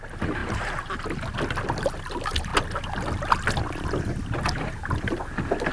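Water splashing and slapping at the side of a small boat as a hand works at the surface, in irregular short splashes and knocks over a steady low rumble.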